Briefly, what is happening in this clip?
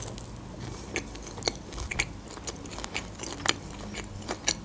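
Close-miked eating: crisp crunching bites into a breaded fried chicken cutlet and chewing, with scattered sharp crackles throughout.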